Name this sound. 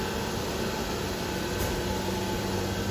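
CNC router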